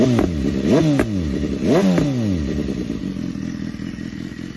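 2015 BMW S 1000 R's inline-four engine with its catalytic converter removed, blipped in several quick revs that rise and fall sharply, then dropping back to a steady idle after about two and a half seconds.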